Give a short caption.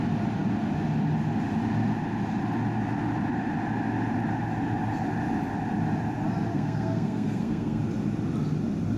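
Athens Metro electric train pulling out of an underground station: a steady, loud rumble of wheels on rail with a faint whine, echoing off the station walls as it runs into the tunnel.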